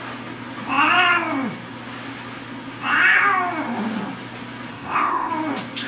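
Domestic cat meowing repeatedly: three meows about two seconds apart, each rising then falling in pitch.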